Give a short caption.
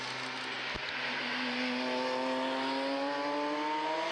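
Modified Porsche 992 GT3 RS test mule accelerating hard out of a corner.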